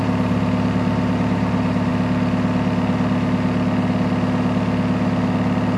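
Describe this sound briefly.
Backhoe loader's diesel engine idling steadily.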